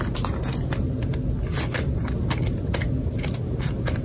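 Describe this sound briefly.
A Panini Prizm trading card being slid into a soft plastic penny sleeve: faint, scattered clicks and rustles of the thin plastic against the card, over a low steady room hum.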